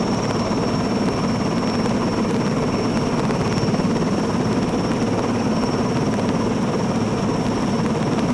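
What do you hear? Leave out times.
Helicopter running steadily, a continuous engine and rotor noise with a high, steady turbine whine.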